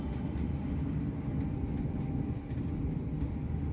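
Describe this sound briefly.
Passenger train running at speed, heard from inside the carriage: a steady low rumble of wheels on the track, with faint clicks now and then.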